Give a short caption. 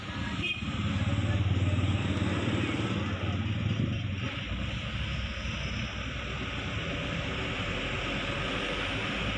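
Cargo truck's diesel engine running on the move, heard from inside the cab, with steady tyre and road rush.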